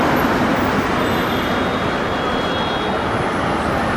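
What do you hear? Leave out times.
Silence.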